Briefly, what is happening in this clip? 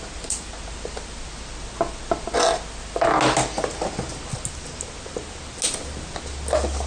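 The metal end of a tape measure scraping and picking at the seal of a small cardboard box, faint scratches and clicks with the box being handled.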